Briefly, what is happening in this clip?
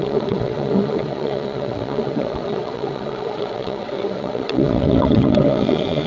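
Scuba breathing heard underwater.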